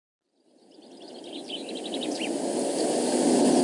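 Outdoor ambience fading in from silence: a steady background rush with small birds chirping in quick high trills.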